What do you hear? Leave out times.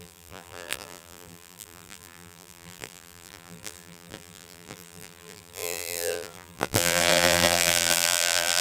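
Water poured from a steel thermos into a hot pot on a campfire.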